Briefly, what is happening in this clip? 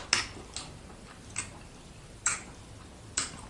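Eating snow crab close to the microphone.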